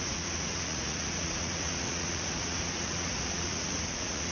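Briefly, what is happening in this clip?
Van's RV-10 light aircraft in flight: the steady drone of its piston engine and propeller, with a constant rush of airflow over it. The hum and the hiss stay even and unchanging.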